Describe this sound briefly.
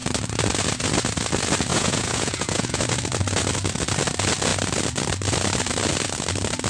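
Phoenix Fireworks 3-series ground fountain firework burning: a steady spray of sparks, hissing and thick with rapid crackling pops.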